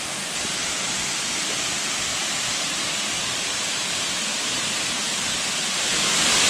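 Third tier (Pha Nam Tok) of Erawan Falls, a cascade pouring into a pool: a steady rush of falling water, growing louder near the end.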